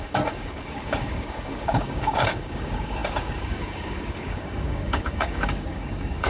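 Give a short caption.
Scattered sharp metallic clicks and taps from handling a sandwich toaster's sheet-metal heating-element plate and working its screws with a screwdriver.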